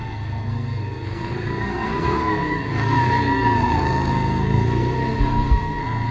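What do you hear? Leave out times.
Motorcycle engines revving up and down while a rear tyre spins and squeals in a long, unbroken wavering squeal as the bikes do donuts on wet asphalt.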